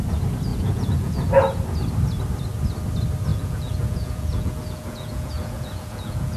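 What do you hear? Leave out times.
A dog barking: a quick run of about four barks.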